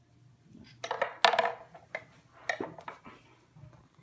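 Metal kitchen tongs and knife clinking and clattering: a quick run of sharp clinks about a second in, the loudest near a second and a half, then a few single clinks.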